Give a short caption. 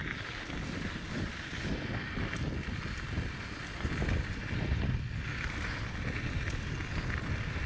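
Wind buffeting the microphone as a Diamondback Mission 2 mountain bike rolls down a dirt trail.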